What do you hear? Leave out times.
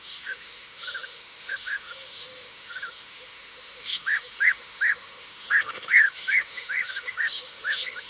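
A group of European bee-eaters calling: many short, repeated notes overlapping one another.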